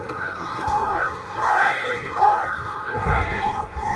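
Indistinct talking from people around the camera, with no words that can be made out. A short low rumble comes about three seconds in.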